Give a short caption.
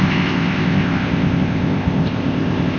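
Inside a DAF XF truck cab on the move: the diesel engine's steady low hum with road and tyre noise.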